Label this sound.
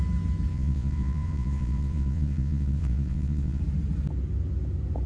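truck engine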